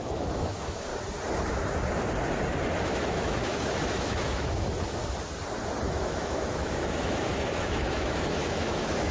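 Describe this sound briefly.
Ocean surf washing up a sandy beach: a broad rush of breaking waves and foam that swells and eases several times.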